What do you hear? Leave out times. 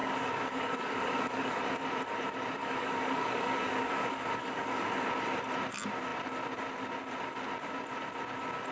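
Vertical milling machine drilling into a steel block, a steady machine whine with the grinding of the bit cutting.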